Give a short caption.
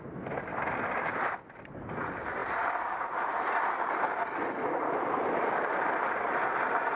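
Edges sliding and scraping over hard-packed groomed snow on a fast downhill run, a continuous rough hiss that surges and dips with each turn and bump.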